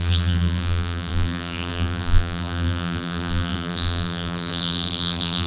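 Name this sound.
songbird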